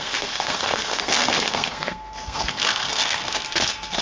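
Rummaging through a cardboard box of groceries: packaging rustling and crinkling, with irregular clicks and a few knocks as items are shifted.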